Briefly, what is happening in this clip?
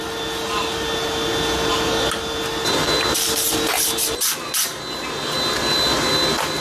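Hand-tool work on a truck's underside: bursts of rapid metallic clicking.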